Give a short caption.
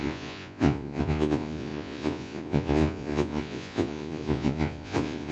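Aerial fireworks display: shells launching and bursting in rapid, overlapping volleys of sharp bangs.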